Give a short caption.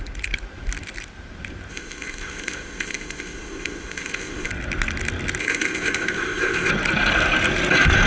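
Snowplow approaching and passing along the street, heard through a helmet-mounted GoPro Hero's housing.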